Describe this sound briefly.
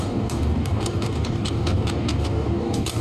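Stick (MMA) arc welding on aluminium sheet with an aluminium electrode: the arc crackles and spits in scattered clicks.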